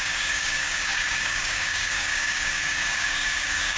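Steady background hiss with a faint, continuous high-pitched tone.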